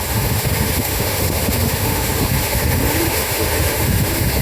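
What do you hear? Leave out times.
Low, uneven rumble of wind buffeting the microphone.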